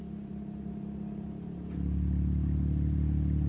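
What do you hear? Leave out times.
BMW M4 Competition's S58 twin-turbo inline-six idling through a Valvetronic Designs midpipe and the stock rear exhaust.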